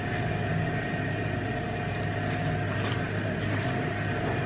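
Steady low mechanical hum, like a fan or other running appliance, with a few faint ticks.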